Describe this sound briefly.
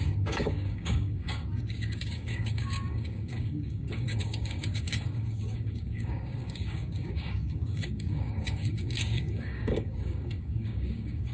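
Kitchen knife cutting an apple into small cubes by hand, a scattered series of short crisp clicks as the blade cuts through the fruit.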